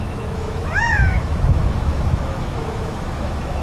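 A male Gambel's Quail gives one loud call about a second in: a short note that rises and then falls in pitch.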